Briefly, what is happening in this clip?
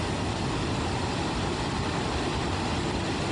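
Water gushing through the arched sluice openings of a bridge into a river: a steady, unbroken rush of turbulent white water.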